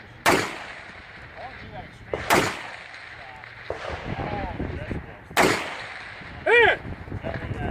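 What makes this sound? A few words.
rifle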